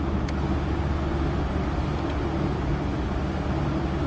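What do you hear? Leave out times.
Steady low machine hum at an even level.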